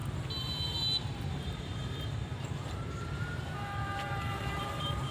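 Waiting motorbike and car traffic idling in a steady low rumble, with a short high-pitched horn toot about half a second in. A faint tone rises and falls slowly in the background, like a distant siren.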